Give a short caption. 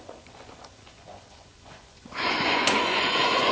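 Audible human breathing.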